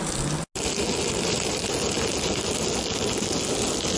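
Crumbed fish frying in a pan, coated in egg and crushed salt-and-vinegar chips. It sizzles and crackles, cuts out briefly under a second in, then resumes louder.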